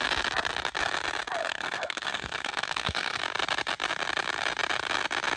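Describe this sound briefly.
Ground fountain firework hissing steadily as it sprays sparks.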